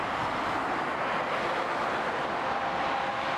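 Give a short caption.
Steady road traffic noise from lorries and cars passing on a dual carriageway: continuous tyre roar mixed with diesel engine noise.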